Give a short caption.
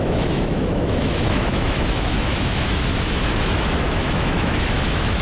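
Loud, steady rush of freefall wind over a skydiver's camera microphone.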